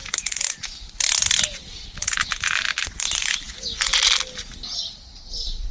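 Ratcheting closure dial on a cycling shoe being turned by hand to tighten it: five short bursts of rapid clicking about a second apart.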